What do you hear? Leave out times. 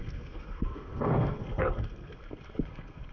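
Underwater sound heard through a diving camera's housing.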